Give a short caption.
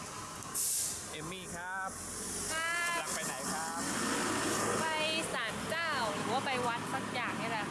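Steady traffic noise on a city street.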